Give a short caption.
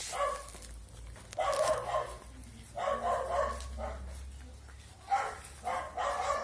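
A dog barking over and over.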